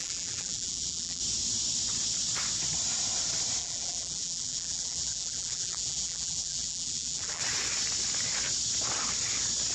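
Steady high-pitched chorus of insects. Light rustling comes in during the last couple of seconds.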